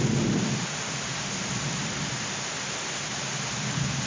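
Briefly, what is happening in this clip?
Heavy rain falling with a steady hiss, with low rolls of thunder rumbling several times.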